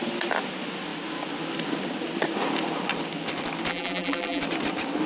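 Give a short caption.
Hand tools working the fasteners on motorcycle fairing panels: scattered small clicks and taps of metal on bolts and plastic.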